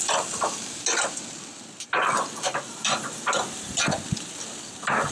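Metal barbecue tongs clacking and scraping on a gas grill's grates as baby-back ribs are turned, in about a dozen irregular short strokes, over the faint sizzle of the ribs.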